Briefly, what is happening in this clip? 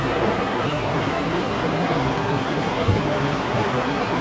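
Mountain creek rushing over rocks and small rapids, a steady water noise that slowly grows louder.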